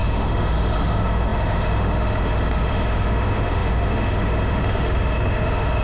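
Helicopter in flight, heard loud from inside the cabin: the turbine engine's steady whine over a rapid, low beat from the rotors.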